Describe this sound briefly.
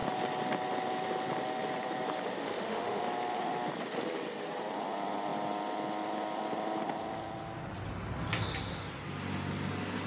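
A scattering of sharp clicks.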